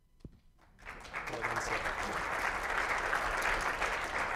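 Audience applauding, starting about a second in and continuing steadily as a dense crackle of many hands clapping.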